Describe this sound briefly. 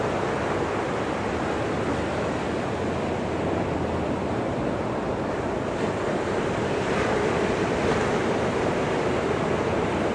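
Surf of small waves breaking and washing up a beach, a steady rushing noise that swells slightly now and then.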